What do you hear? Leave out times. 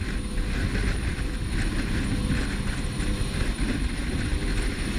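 Jet boat running on the river: a loud, steady rush of engine and water noise with no break.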